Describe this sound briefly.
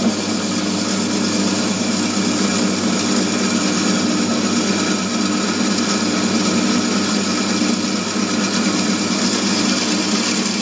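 Bench drill press running with its bit cutting through a hardened handsaw blade that was spot-annealed with a MIG weld: a steady hum with a high whine.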